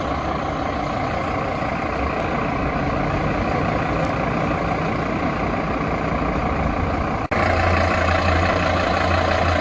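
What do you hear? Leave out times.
Heavy diesel trucks idling, a tilt-tray tow truck and a fire engine, making a steady low engine rumble.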